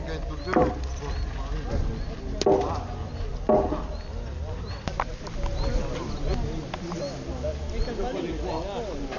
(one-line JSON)
{"title": "alto, sport arena, boule play", "date": "2009-07-25 00:28:00", "description": "regional boule competition - single sounds of metal balls hitting a wooden panel, throws and voices\nsoundmap international: social ambiences/ listen to the people in & outdoor topographic field recordings", "latitude": "44.11", "longitude": "8.00", "altitude": "650", "timezone": "Europe/Berlin"}